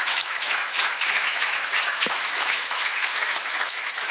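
Audience applauding, many hands clapping in a dense, steady stream.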